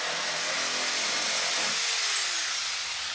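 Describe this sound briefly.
Corded Sawzall reciprocating saw cutting the top lip off a sewage ejector pit, flush with the concrete floor.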